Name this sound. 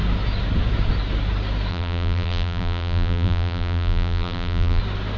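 background noise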